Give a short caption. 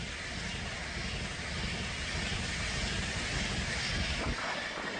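DB class 101 electric locomotive and its SBB EuroCity coaches passing close by, wheels running on the rails.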